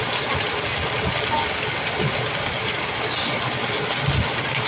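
Mixed vegetables sizzling in a frying pan: a steady crackling hiss with scattered small ticks, and a couple of soft knocks near the end.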